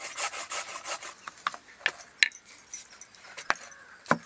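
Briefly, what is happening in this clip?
Quick, steady rasping of a block of jaggery being grated on a hand grater.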